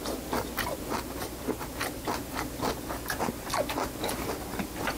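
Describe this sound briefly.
A man chewing a mouthful of rice with soy-marinated crab and kimchi.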